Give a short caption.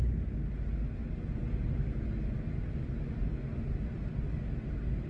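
Volvo D8K six-cylinder diesel of an articulated Volvo B8R bus, heard from inside the rear of the cabin, running with a steady low drone.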